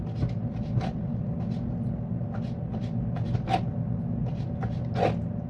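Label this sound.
knife chopping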